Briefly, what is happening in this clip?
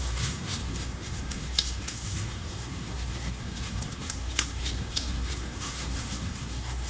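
Scales being scraped off a black tilapia inside a plastic bag: quick rasping strokes of the blade against the skin, with the bag crinkling.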